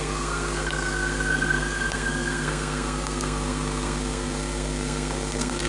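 Steady electrical hum from the hall's sound system, with a few soft clicks from a laptop's keys being worked. A faint whistle-like tone rises slowly and falls again over about three seconds.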